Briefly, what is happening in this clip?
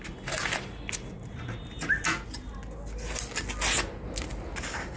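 Large tailor's scissors cutting velvet, a run of sharp, irregular snips as the blades close.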